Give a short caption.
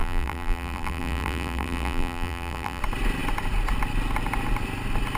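Husaberg FE450 dirt bike's single-cylinder four-stroke engine running while riding a trail, its pitch rising and falling with the throttle. Light chassis clatter and rumbling wind buffeting on the microphone accompany it.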